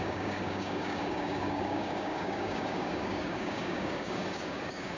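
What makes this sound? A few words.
freight train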